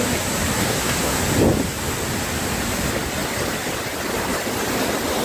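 Large waterfall crashing into its pool: a steady, even rushing of falling water. A short louder sound stands out about one and a half seconds in.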